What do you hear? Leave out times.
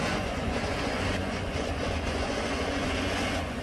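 Heavy diesel earthmoving machinery running.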